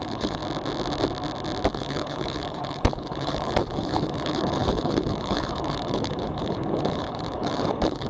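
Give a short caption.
Wind rushing over a bike-mounted action camera's microphone along with tyre and road noise from a road bike descending at about 30 km/h, with many small knocks and rattles throughout.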